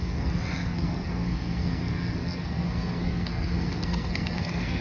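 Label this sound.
background hum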